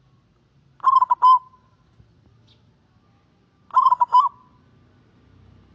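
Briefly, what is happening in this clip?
Zebra dove (perkutut) singing.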